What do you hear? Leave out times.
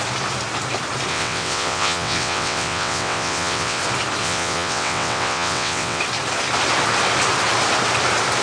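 Steady rain falling, a dense patter of many drops.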